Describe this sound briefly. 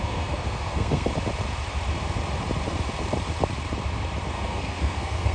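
Diesel engines of a two-car diesel railcar train running as it pulls away, a low steady rumble with a few light clicks from the wheels and track.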